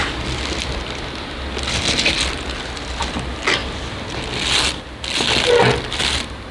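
Clear plastic wrapping crinkling and rustling against moulded pulp packaging as hands work inside a cardboard box, in several irregular bursts, the loudest about five and a half seconds in.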